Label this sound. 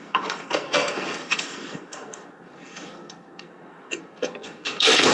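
cordless drill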